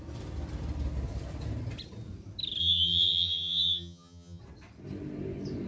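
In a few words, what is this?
songbird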